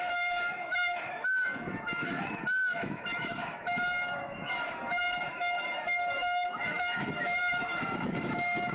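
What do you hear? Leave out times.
A horn blares over and over: long blasts on one steady pitch with short breaks, over the noise of a marching crowd.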